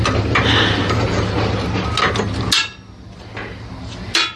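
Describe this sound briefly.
Scrap metal parts being handled and knocked together: a series of sharp metallic clanks and clinks with short ringing.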